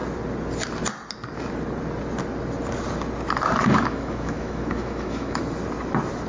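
Small plastic clicks and taps as a Flygrip kickstand grip is pressed onto the skinned back of a phone and the phone is handled on a tabletop, with the loudest cluster about three and a half seconds in.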